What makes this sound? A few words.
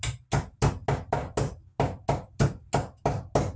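hammer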